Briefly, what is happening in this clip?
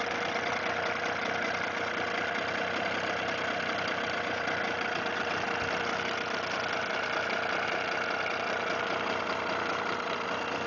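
1991 Suzuki DT9.9 two-cylinder two-stroke 9.9 hp outboard motor running steadily at idle with its cowling off.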